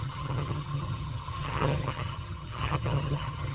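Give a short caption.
Motor boat under way: steady low engine rumble, with wind buffeting the microphone.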